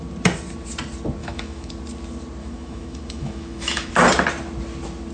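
Kitchenware knocking and clinking: a sharp knock about half a second in, a few light clicks, then a louder clatter about four seconds in, over a faint steady hum.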